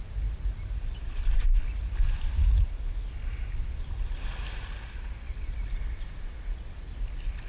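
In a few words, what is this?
waves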